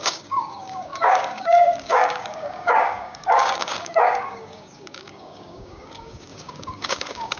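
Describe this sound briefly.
Baked mud coating being cracked and crumbled off a clay-cooked egg by hand, with scattered small clicks and crunches.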